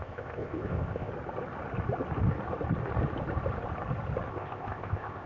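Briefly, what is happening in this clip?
Steady wash of running water.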